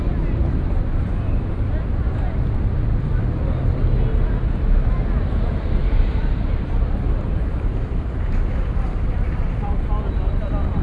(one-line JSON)
{"title": "Guanqian Rd., Taipei City - soundwalk", "date": "2013-11-16 12:25:00", "description": "from National Taiwan Museum to Taipei Station, Binaural recordings, Zoom H6+ Soundman OKM II", "latitude": "25.05", "longitude": "121.52", "altitude": "29", "timezone": "Asia/Taipei"}